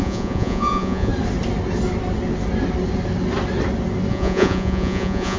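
Steady low rumble inside a Class 710 electric train carriage on the move, from the wheels on the track and the train's running gear, with a few faint clicks and a brief high squeak about a second in.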